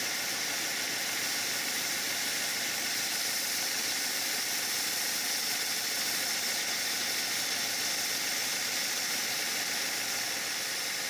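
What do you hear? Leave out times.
Coal-fired 5-inch gauge GWR 14XX live-steam model locomotive running on a rolling road, a steady hiss of steam over the running of the engine.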